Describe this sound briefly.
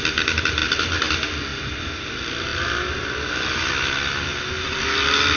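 BMW F800R's parallel-twin engine running under way, its pitch rising and falling several times with the throttle, over steady wind rush on the microphone.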